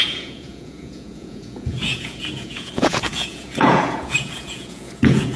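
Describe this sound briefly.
Wooden rolling pin rolling out dough on a stone countertop, with irregular knocks as it bumps and is set against the stone.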